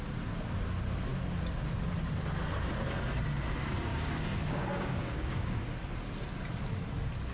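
Steady low rumble of outdoor street-stall ambience, with a few faint clicks and a brief clatter about four and a half seconds in.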